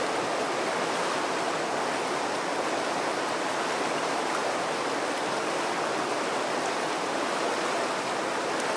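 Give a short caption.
River rapids, whitewater running over rocks: a steady, unbroken rush of water.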